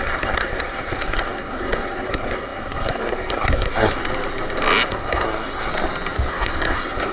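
Wind and riding noise through a helmet-mounted camera on a 50cc automatic youth motocross bike racing over a rough grass track, with many sharp clicks and a few low knocks from the bumps. The engines are faint under the noise.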